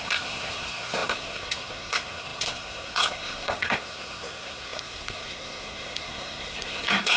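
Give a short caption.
Small stainless steel idli cups clinking against the steel steamer plate as they are lifted off and set down.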